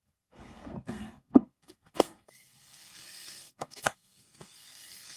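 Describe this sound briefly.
Powdered laundry detergent poured from a tub into a glass jar.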